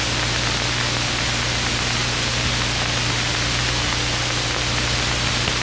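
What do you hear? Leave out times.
Steady hiss and low hum of an old film soundtrack.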